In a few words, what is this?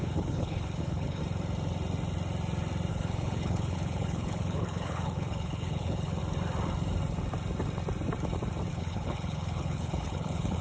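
motorcycle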